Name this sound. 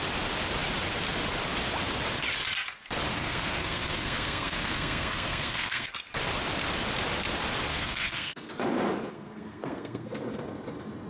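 angle grinder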